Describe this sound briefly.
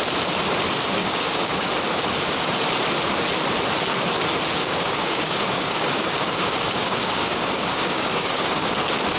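Steady rain falling, a faint, even hiss that does not change.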